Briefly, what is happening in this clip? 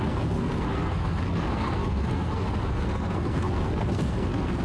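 Steady low rumble of tyre and road noise inside a car moving at freeway speed.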